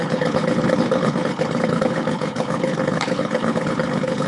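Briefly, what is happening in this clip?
Mercury Thunderbolt 50 two-stroke outboard motor idling steadily in neutral, running on all cylinders.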